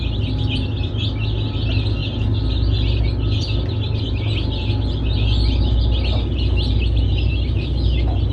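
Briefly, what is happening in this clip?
A group of baby chicks peeping without pause, many high chirps overlapping, over a steady low hum.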